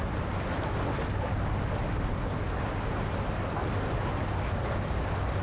Wilhelm-Spiritus-Ufer, Bonn, Deutschland - Modern shipping Rhine
This recording was made on a rowing pier in the Rhine River in Bonn, Germany. A modern cargo ship with its turbine engine passes by.
Nordrhein-Westfalen, Deutschland, 22 August 2010, ~19:00